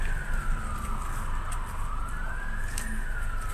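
An emergency vehicle siren in a slow wail, its pitch falling and rising twice, heard from inside a bus over the bus's low rumble.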